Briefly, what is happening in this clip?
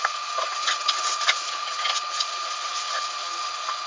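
Tissue paper and cardboard being handled while wrapping ceramic bowls: rustling and crinkling with frequent small clicks and taps. A faint steady whine runs underneath.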